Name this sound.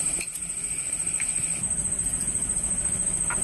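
frying oil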